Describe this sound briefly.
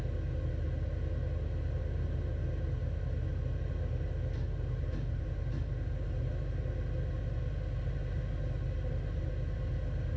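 Edge belt sander running steadily under its own power, a continuous low machine hum and rumble, with a few faint light clicks.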